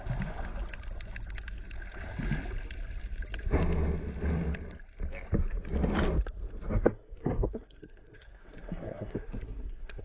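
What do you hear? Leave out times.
Water sloshing and knocking around the microphone, with a constant low rumble and many short clicks and knocks, and a faint steady hum in stretches.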